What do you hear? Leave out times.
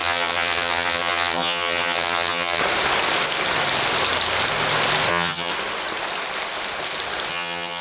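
Chicken pieces deep-frying in a wok of hot oil.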